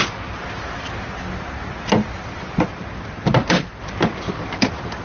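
Plastic Systainer tool case being shut and latched by hand: a string of sharp plastic clicks and knocks from the lid and the red front latch, the loudest a quick double click about three and a half seconds in.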